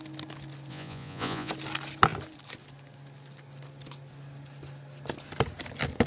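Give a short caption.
A foam-wrapped Lectric XP 2.0 folding e-bike being lifted out of its cardboard shipping box.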